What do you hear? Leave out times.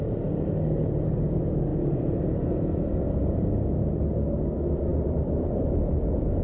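Steady low rumble of a vehicle driving slowly through town traffic, engine and road noise together.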